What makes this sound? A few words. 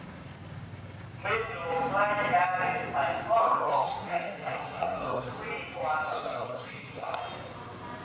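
voice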